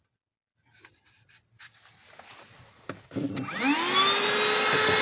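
Handheld car vacuum cleaner switched on: a few faint handling clicks, then about three seconds in its motor whines up in pitch over about half a second and settles into a steady run with a rush of air.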